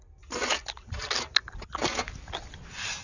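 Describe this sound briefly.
Small metal trowel scraping and spreading wet cement mortar on a board.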